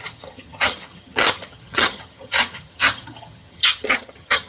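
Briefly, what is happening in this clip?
Close-up mouth sounds of eating instant mi goreng noodles.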